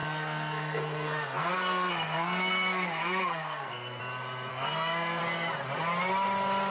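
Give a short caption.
Backpack leaf blower engine running under throttle, its pitch rising and falling over and over as it is revved up and eased back while blowing debris.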